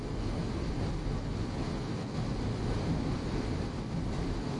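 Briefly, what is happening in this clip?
Kobe Electric Railway commuter train running, heard inside the car: a steady, loud rumble of wheels on rail and running gear.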